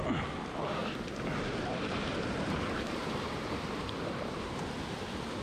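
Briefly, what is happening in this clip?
Wind blowing across the microphone over the wash of surf on a sandy shore.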